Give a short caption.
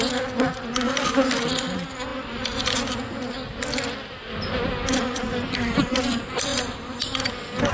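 Honeybees buzzing around an open hive, a steady hum, with many sharp ticks as bees fly into the camera.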